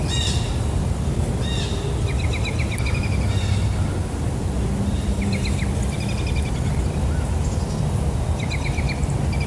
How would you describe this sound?
Soundscapes > Nature
Recorded backyard ambience using my iPhone 11, edited in Ableton. Birdsongs from Southern Central Ontario.